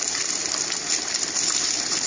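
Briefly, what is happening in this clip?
A pot of red lentils boiling hard, a steady loud bubbling and hiss.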